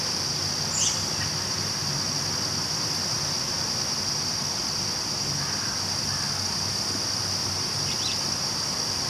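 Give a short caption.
Outdoor insect chorus: a continuous high-pitched trill that holds steady throughout, over a low steady hum.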